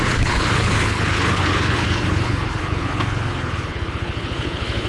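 Motorbike engine running with wind and road noise while riding. In the last couple of seconds the engine settles to a low, fast-pulsing note as the bike pulls up to stop.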